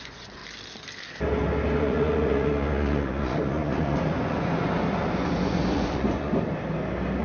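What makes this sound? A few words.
train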